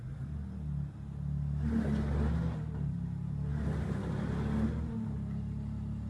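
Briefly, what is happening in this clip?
Engine of a six-wheeled amphibious all-terrain vehicle running steadily.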